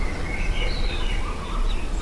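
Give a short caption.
Several birds calling and singing: a mix of chirps, short whistled notes and quick trills.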